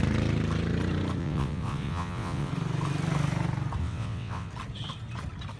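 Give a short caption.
Horse's hooves clip-clopping steadily on the paved street as it pulls a kalesa.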